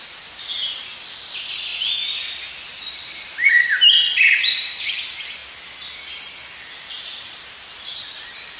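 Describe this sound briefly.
A songbird singing.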